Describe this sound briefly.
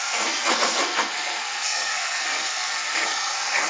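Small 1907 Cockerill steam tank locomotive pulling its coaches.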